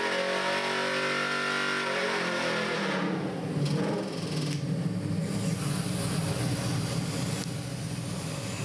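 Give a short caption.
Chevy 383 stroker small-block V8 with MSD Atomic EFI pulling a wide-open-throttle sweep under load on an engine dynamometer.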